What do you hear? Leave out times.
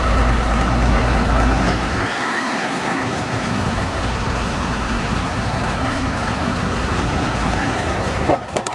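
Steady running noise of a 5-ton R-410A air-conditioning condensing unit during a refrigerant charge check.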